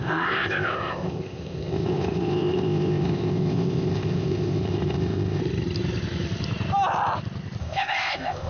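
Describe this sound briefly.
Four-wheeler (ATV) engine running steadily at low speed. A few brief shouts or calls break in.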